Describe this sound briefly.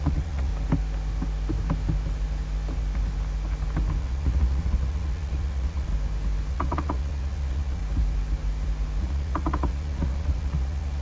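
Steady low electrical hum from a computer setup and its microphone, with scattered light clicks of a computer mouse and keyboard, a few sharper double clicks among them.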